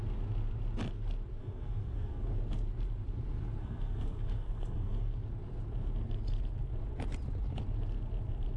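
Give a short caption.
Steady low rumble of wind and road vibration on a bicycle-mounted GoPro riding over pavement, with scattered knocks and rattles from bumps.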